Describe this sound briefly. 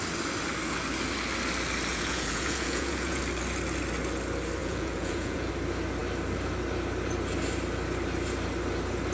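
Articulated city bus approaching along a slushy road, engine and tyre noise growing louder as it nears.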